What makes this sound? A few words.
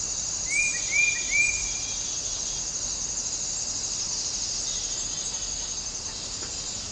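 insects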